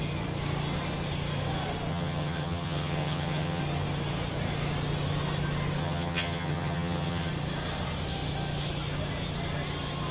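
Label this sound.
street crowd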